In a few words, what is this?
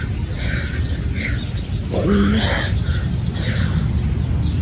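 grunting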